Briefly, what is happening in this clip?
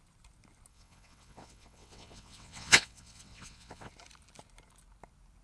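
Footsteps on a lane.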